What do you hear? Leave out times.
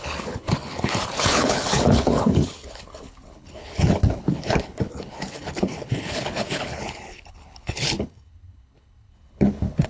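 A cardboard shipping box being opened by hand: tearing and rustling of cardboard, with foam packing peanuts crinkling and shifting as the card box is pulled out.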